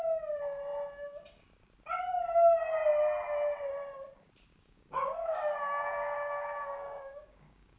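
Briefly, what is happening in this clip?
A dog left home alone howling: eight long drawn-out howls in a row, each sliding down in pitch, the later ones shorter and quieter.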